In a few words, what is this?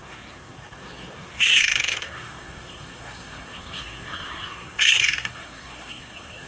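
songbird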